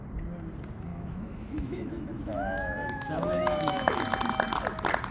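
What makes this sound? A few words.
applause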